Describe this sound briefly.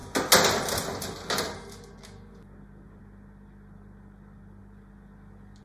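Metal baking tray clattering and scraping as it is slid onto an oven rack.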